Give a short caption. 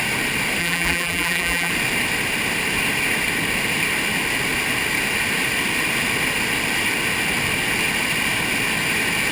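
Steady rushing of river water pouring over a low dam and churning in the whitewater at its foot.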